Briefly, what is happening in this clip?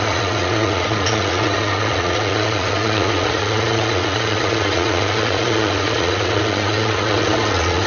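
A few light clicks of the workholding being handled.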